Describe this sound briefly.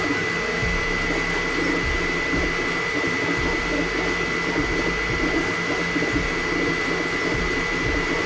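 Elegoo FDM 3D printer running a print.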